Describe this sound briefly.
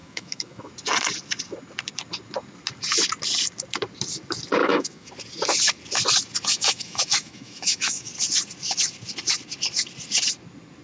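Trading cards being handled: quiet, scattered scrapes and ticks of cards sliding and flicking against each other.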